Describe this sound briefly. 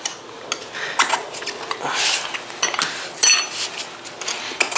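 A metal tyre lever scraping and clinking against the rim of an electric scooter's hub-motor wheel as a stiff tube tyre is pried off, with irregular scrapes and clicks and a few sharper ringing metal strikes.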